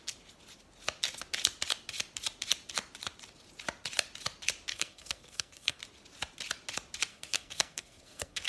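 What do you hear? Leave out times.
A deck of oracle cards being shuffled by hand.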